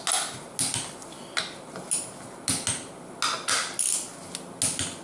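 Hand ratchet clicking in short, irregular strokes as bolts are run into the case halves of a zero-turn hydrostatic transmission.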